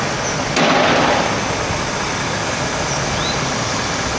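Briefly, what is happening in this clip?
Outdoor city ambience with a steady traffic hum and scattered high, short chirps.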